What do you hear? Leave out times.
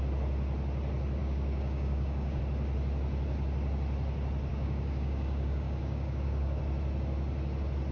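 Diesel passenger train running along the track, heard from an open carriage window: a steady, loud, low rumble of the wheels and engine.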